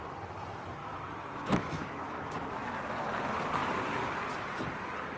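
A car passing on the street: its tyre and engine noise swells to a peak past the middle and then fades. A single sharp click about one and a half seconds in.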